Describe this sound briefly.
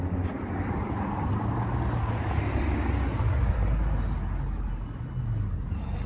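Wind rumbling and buffeting on the camera microphone.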